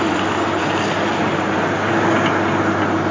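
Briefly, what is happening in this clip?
Demolition machinery's diesel engine running steadily, with a low hum and a few faint clinks and scrapes.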